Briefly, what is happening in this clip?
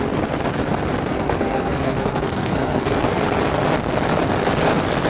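Onboard sound of a historic race car at racing speed: the engine runs hard under heavy wind rush over the open cockpit.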